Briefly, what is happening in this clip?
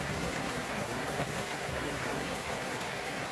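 Steady rain hiss.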